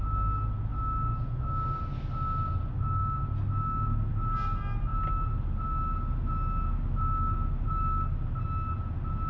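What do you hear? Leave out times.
A truck's backup alarm beeps in an even, steady rhythm.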